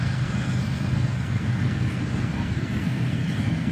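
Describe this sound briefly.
CSX intermodal freight train passing, double-stack container well cars rolling by with a steady rumble and clatter of wheels on rail.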